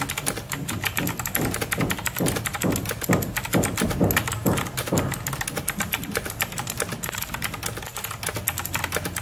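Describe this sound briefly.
Fast typing on an Aula Wings of Liberty mechanical keyboard with clicky Gateron Blue switches: a dense, irregular run of key clicks, not very loud.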